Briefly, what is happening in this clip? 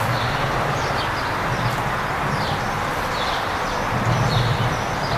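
Outdoor ambience: small birds chirping in short, repeated notes over a steady low hum and background noise.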